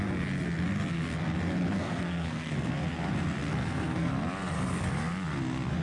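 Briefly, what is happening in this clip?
Motocross dirt bike engines racing on the track, several bikes running at once with their pitch repeatedly rising and falling as they rev through the gears.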